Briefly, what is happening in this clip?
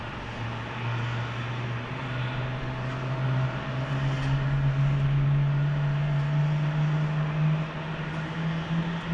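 Jet airliner engine noise at an airport.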